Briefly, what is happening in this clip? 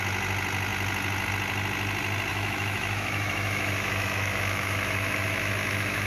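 A tractor's diesel engine running steadily at an even speed, with a regular low pulsing beat.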